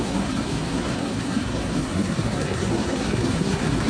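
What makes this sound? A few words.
car engine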